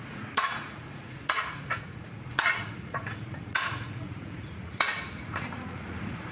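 Hammer blows on metal: about six sharp strikes at uneven spacing, each with a short metallic ring.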